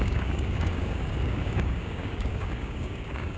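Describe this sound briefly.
Wind rushing over the microphone of a handlebar-mounted action camera on a moving motorbike, with engine and road noise underneath.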